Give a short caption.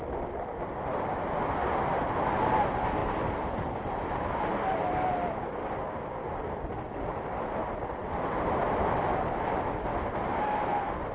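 Wind rushing over a GoPro microphone in flight under a tandem paraglider: a loud, steady rush that swells and eases, with a faint whistle in it now and then.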